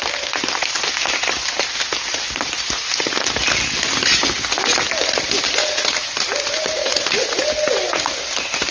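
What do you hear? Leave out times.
Rain dripping onto leaves in a wet forest: faint, irregular patter of single drops ticking.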